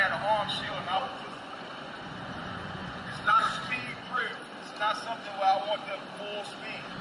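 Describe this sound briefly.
Indistinct, distant voices of coach and players, too muffled to make out, over a steady hum and hiss, with a few sharp knocks scattered through.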